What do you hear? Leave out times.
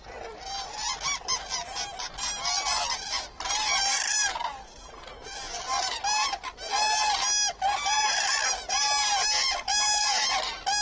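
A large flock of common cranes calling.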